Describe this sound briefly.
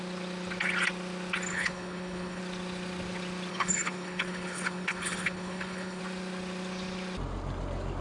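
Tube-well boring rig's engine running steadily, with a scatter of sharp knocks from the rig as pipe is lowered into the bore.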